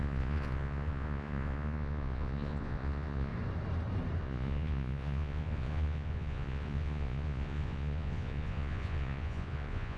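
Vintage Budapest UV tram running along the line, heard from inside the passenger car: a loud, steady rumble of the car riding over poorly kept track.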